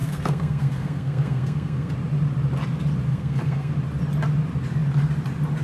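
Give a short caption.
Busy hawker-stall kitchen noise.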